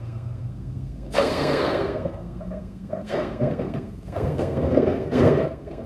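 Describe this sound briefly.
A person blowing up a latex balloon by mouth.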